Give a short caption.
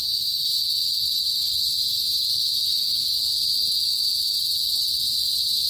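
A chorus of cicadas (kuliglig) singing as one loud, steady, high-pitched buzz.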